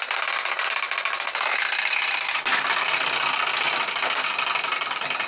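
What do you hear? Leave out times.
3D-printed plastic clockwork motor: a few ratchet clicks as it is wound with its key.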